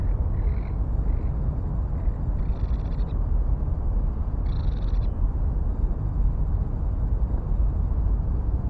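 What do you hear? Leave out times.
A small animal calling.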